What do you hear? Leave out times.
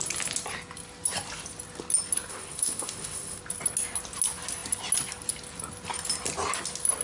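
Two salukis play-wrestling: irregular scuffling, thumps and rustles of paws and bodies on a dog bed, mixed with the dogs' whimpers and yips.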